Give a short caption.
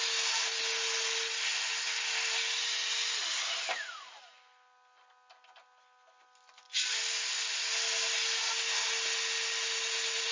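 Festool Rotex RO 150 sander sanding a wooden knife handle: a steady motor whine under the rasp of the disc on wood.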